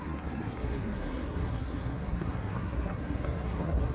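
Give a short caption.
Roadside traffic.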